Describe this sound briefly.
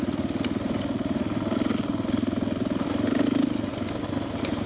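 KTM 500 EXC-F's single-cylinder four-stroke engine running with the throttle opening and closing.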